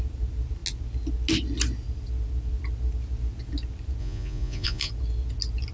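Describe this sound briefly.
Scattered sharp clicks and taps of a plastic pry pick and small parts against the open Google Pixel 7 Pro's internals, about a dozen, several in quick pairs, over a faint low hum.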